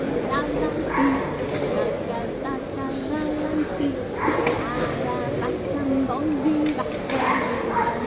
A young mother singing to his son in a little square of the neighbourhood of Gracia. 2008/12/13.12:54 a.m.
Barcelona, Spain